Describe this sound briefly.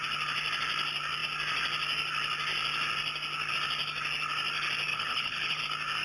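Night chorus of small frogs and crickets calling together in a dense, unbroken trill, with a faint steady low hum underneath.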